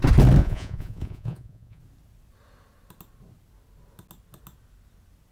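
Two heavy thumps about a second apart, each dying away over roughly a second, then a few faint clicks near the end.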